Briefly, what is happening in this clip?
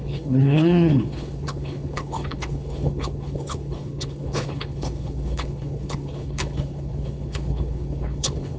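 Close-miked chewing of crispy fried fish and rice, with many short crisp crunches and wet mouth clicks.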